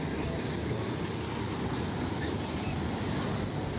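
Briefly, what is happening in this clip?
Steady, loud truck engine rumble with no clear pitch, the vehicle sound that goes with a toy tow truck.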